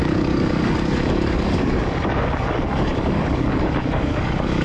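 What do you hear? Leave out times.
Dual-sport motorcycle engine heard from on board, running hard with its pitch rising and falling over and over as the throttle is worked on a dirt trail.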